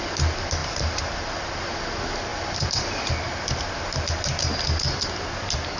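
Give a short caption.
Typing on a computer keyboard: keystrokes come in short, irregular bursts with pauses between them.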